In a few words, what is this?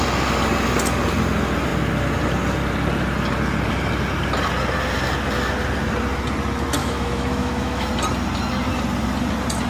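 excavator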